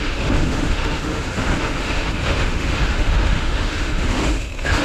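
Mountain bike descending a loose dirt trail at speed: tyres crunching over the dirt and wind rumbling on the action camera's microphone, with a couple of sharp knocks and rattles from the bike, one about half a second in and a louder one near the end.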